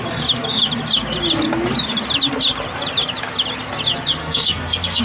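A crowd of baby chicks of an improved ('melhorado') breed peeping together: a dense, continuous stream of short, high, falling peeps, many overlapping each second.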